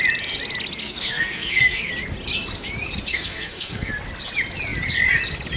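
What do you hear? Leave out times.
Fairly faint outdoor chorus of many birds chirping and warbling over a steady high-pitched insect drone.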